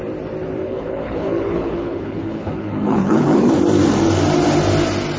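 A motor vehicle's engine running nearby and passing close, growing louder to a peak about three and a half seconds in, then fading.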